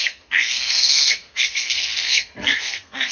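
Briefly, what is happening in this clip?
Baby piglet squealing while held up by its hind legs.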